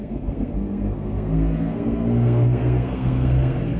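Low engine hum of a motor vehicle, growing louder through the second half and dropping slightly in pitch.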